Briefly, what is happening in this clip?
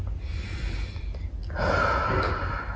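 A person's slow breathing, very quiet.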